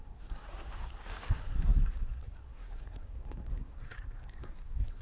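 Lake water sloshing around waders and an inflatable boat as a person wades and handles the boat, with wind rumbling on the microphone and a few light knocks.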